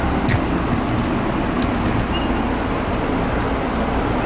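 Plastic handling noise from a Lego Technic loader model as its bucket arm is raised by hand: one sharp click about half a second in, then a few faint clicks and two brief high squeaks, over a steady low hiss.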